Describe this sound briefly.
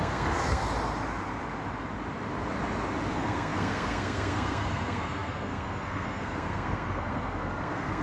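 Road traffic.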